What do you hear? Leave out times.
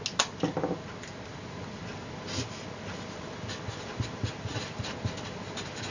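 Felt-tip marker writing on paper: a quick run of small scratchy strokes and squeaks.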